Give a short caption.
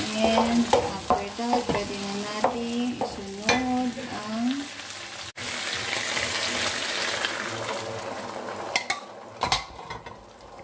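Mushrooms in tomato sauce sizzling in a nonstick wok while a wooden spatula is dragged through them.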